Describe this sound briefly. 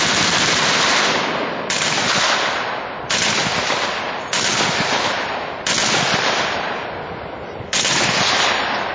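.30-calibre machine gun firing fully automatic.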